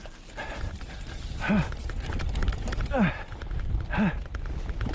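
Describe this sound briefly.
Gravel bike rolling over a rutted grass-and-dirt track, a steady rumble of tyres and wind.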